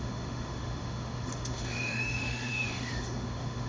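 Motorised insertion of an EDAX r-TEM Si(Li) EDS detector into the transmission electron microscope column. A couple of faint clicks are followed by a high, whining tone lasting about a second, which slides down in pitch and stops.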